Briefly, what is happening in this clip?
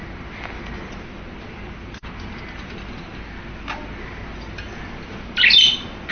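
Budgerigar chirping and squawking in short bursts.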